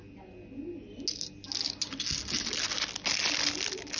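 Metal wax-seal stamp heads clicking together in the hand. From about two seconds in, a louder, dense crinkling of the plastic wrap around a pack of tealight candles.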